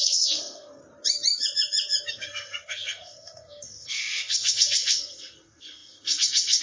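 A caged lark singing: loud, high phrases of rapidly repeated notes and trills, about four phrases separated by brief pauses, the later ones fast pulsing runs.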